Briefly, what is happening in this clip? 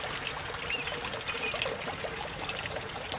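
Water from a small pond fountain and spitter splashing and trickling steadily into a backyard pond, with a dense patter of droplets.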